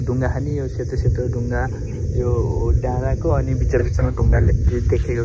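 A steady, high-pitched insect drone runs under a man's talking voice, with low rumble from wind on the microphone.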